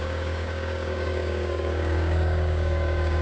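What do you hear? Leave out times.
Honda NS250F's two-stroke V-twin engine running steadily at idle.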